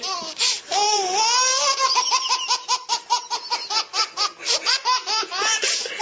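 High-pitched, hearty human laughter: quick runs of giggling broken by long drawn-out squeals, rising to a shriek near the end.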